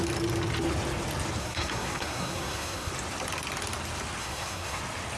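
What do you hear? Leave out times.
Wrench working a fastener at the top of a wooden post, giving scattered sharp metallic clicks.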